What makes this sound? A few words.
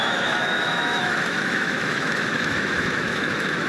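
audience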